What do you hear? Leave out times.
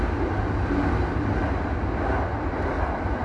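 Commuter train running through a tunnel, heard from the cab: a steady rumble of wheels on rail, with the clack of the wheels crossing rail joints now and then. This stretch is laid with jointed rail, not continuous welded rail.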